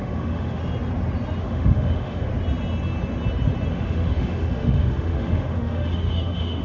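Steady low rumbling background noise, with faint high tones coming in about two and a half seconds in.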